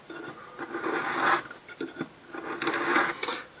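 Hobby knife blade drawn through soft foam along a metal square: two scraping strokes about a second long each, with a few light ticks between them.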